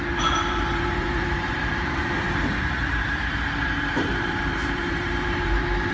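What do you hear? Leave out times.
Steady machine hum with a few light clicks from barbell-shaft straightening presses at work.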